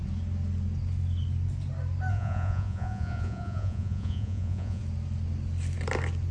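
A rooster crowing once, a drawn-out call with a slightly falling tone about two and a half seconds in, over a steady low hum. A short sharp sound comes about six seconds in.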